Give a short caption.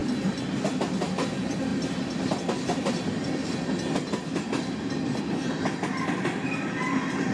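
Union Pacific diesel locomotive's air horn sounding for the grade crossing: a long blast, a short one, and a final long blast, over the steady ringing of the crossing's Safetran mechanical bell.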